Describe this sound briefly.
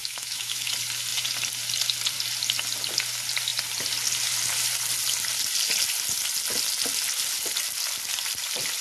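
Sliced onion and bell pepper strips sizzling in hot coconut oil in a frying pan: a steady crackling hiss, with scattered clicks of a wooden spoon stirring the vegetables.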